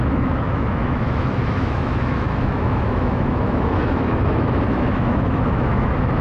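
Southern Railway Schools class 4-4-0 steam locomotive No. 925 Cheltenham working as it approaches, a steady exhaust roar that grows slightly louder.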